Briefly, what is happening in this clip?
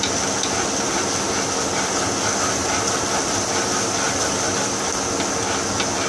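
Minced garlic sizzling in hot cooking oil in a pan, a steady hiss.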